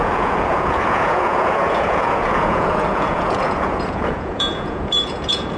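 Steel links and fittings of a GrabiQ chain sling clinking as they are handled: three short ringing metallic clinks about three-quarters of the way in, over a steady rush of outdoor background noise.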